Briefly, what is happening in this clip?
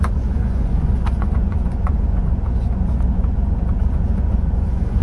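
Plastic dashboard push-buttons of a Hyundai Grand Starex clicking as they are pressed.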